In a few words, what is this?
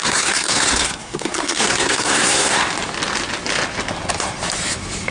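plastic bag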